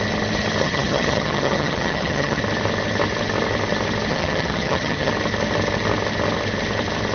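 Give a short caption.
Car engine idling with its belt-driven air-conditioning compressor running, a steady high whine over the even engine noise. The owner takes the compressor noise for a sign that it is low on compressor oil.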